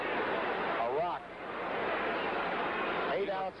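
Crowd noise from a packed boxing arena: a steady din of many spectators' voices. Short bits of speech rise over it about a second in and near the end.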